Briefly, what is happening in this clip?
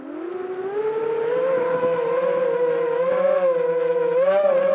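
FPV quadcopter's motors spinning up from rest for lift-off.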